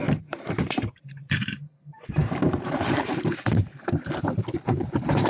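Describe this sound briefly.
Plastic shrink wrap being torn and crinkled off a cardboard box.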